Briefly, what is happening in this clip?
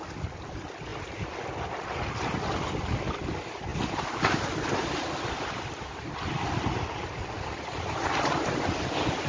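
Sea waves washing against a rock breakwater, rising and falling in several louder surges, with wind buffeting the microphone.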